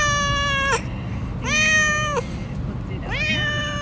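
Domestic cat in a pet carrier giving three long, drawn-out meows, each sagging in pitch at the end. These are distressed cries of protest at being taken to the vet.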